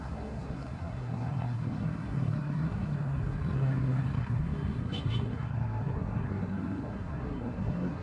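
Road traffic from cars and motorcycles alongside, heard from a bicycle riding with them. It is a steady low hum that grows a little louder mid-way. About four and a half seconds in there is a brief high-pitched ringing chirp.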